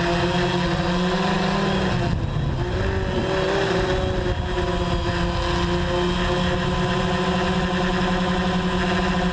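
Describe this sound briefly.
DJI Phantom 3 quadcopter's propellers and motors whining in flight, a steady multi-tone hum whose pitch drifts up and down as the motors change speed.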